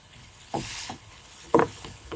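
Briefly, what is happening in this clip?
Handling noise.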